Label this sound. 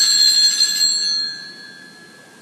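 altar bell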